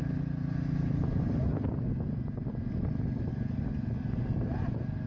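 John Deere ride-on lawn mower's engine running, steady at first and then turning rougher about a second in.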